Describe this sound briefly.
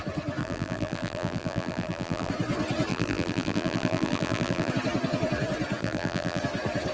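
Motorcycle engine running steadily on the move, pulsing in a fast, even beat, easing off a little a couple of times.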